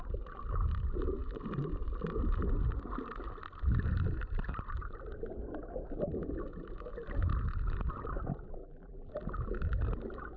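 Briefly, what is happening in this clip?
Shallow-water surge heard by a submerged camera.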